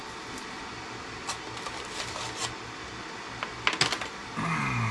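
Light plastic clicks and taps from handling a small inline fuse holder, with two sharper clicks about four seconds in and a brief sound falling in pitch near the end.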